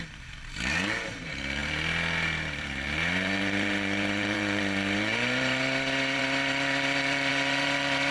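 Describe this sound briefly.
Racing portable fire pump engine revving.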